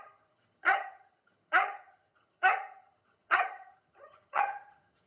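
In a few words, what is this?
dog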